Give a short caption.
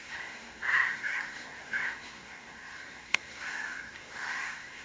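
Crows cawing over and over.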